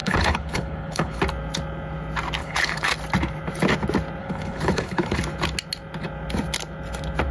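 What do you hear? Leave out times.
Hand-handled cans and plastic snack packs clicking, knocking and scraping against a mini fridge's plastic walls and wire shelf as it is loaded, over a steady low hum.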